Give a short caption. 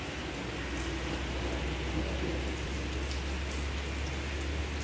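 Heavy rain falling steadily on a flooded paved yard, hedges and trees.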